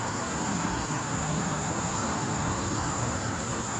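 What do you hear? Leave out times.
Garden crickets singing: a continuous high trill, with fainter chirps repeating at an even pace, over a soft background hiss.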